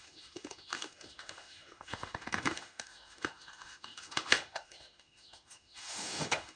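Cardboard packaging being handled: a paperboard sleeve sliding off an inner box and its flaps being opened, with scattered light clicks and scrapes and a longer sliding rasp of card on card near the end.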